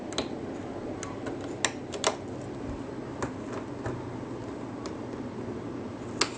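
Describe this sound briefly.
Irregular small clicks and taps of a plastic hook and fingers against the clear plastic pegs of a rubber-band loom as bands are lifted over the pegs, over a steady low background hum.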